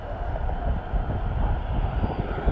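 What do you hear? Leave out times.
Wind buffeting a chest-mounted action camera's microphone on a moving bicycle, a steady low rumble over the hiss of road traffic.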